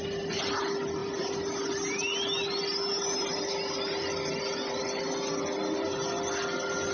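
Suntec automatic-unloading CNC nesting router running while it pushes a cut wood panel off its table: a steady mechanical hum with one held tone, a knock about half a second in, and faint rising whines a couple of seconds later.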